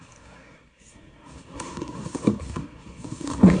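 Hands handling and turning over a cardboard box, with light rustles and taps of cardboard, starting a little over a second in.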